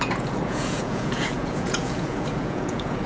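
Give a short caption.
Close-miked eating: a person chewing and slurping spoonfuls of kimchi stew and rice, with faint clicks of a spoon against a bowl.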